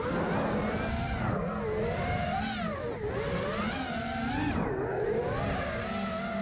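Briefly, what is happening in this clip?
Brushless motors and propellers of an iFlight Nazgul Evoque F5 five-inch FPV quadcopter, heard from its onboard camera: a whine of several tones that rises and falls in pitch again and again as the throttle changes, over a steady rush of air.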